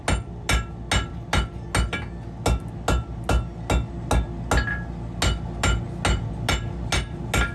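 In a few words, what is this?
hammer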